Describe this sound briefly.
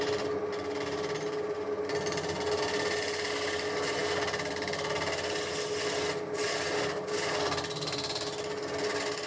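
Wood lathe running, a steady hum, with the rough noise of the spinning chestnut blank being worked by hand.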